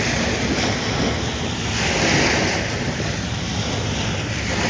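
Wind buffeting the microphone: a choppy low rumble with a rushing hiss that swells and fades every couple of seconds.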